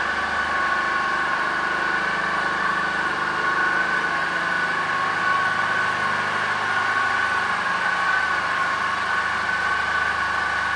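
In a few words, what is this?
scooter engine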